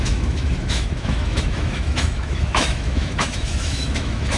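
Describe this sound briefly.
Local passenger train running, heard from an open carriage window.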